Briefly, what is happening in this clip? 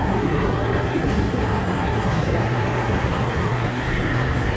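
Go-kart engines running hard, their whine rising and falling in pitch as the karts speed up and slow down, over a steady loud rumble.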